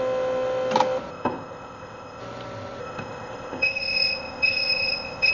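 A Melitta Cafina XT4 coffee machine's internals run with a steady hum during its brewer pre-rinse, which stops with a click about a second in. Near the end the machine gives three short high beeps, its prompt to insert the brewer cleaning tablet.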